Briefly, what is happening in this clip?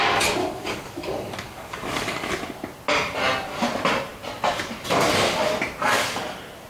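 Galvanized sheet metal rattling and flexing as it is handled into a sheet-metal bender, with a string of irregular metal clanks and knocks as the machine's clamp and bending leaf are worked.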